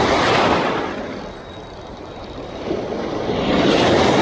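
Small sea waves breaking and washing in over a rocky shallow shore: a surge fading early, then a second, louder one building about three seconds in.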